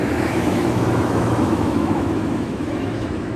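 A motor vehicle's low engine rumble, swelling a little and then easing off toward the end.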